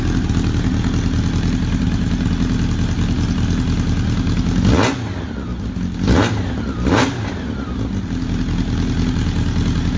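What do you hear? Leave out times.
Honda CB750 cafe racer's air-cooled inline-four engine idling steadily through a short aftermarket silencer.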